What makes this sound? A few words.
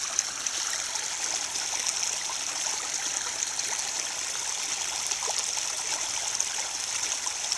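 stream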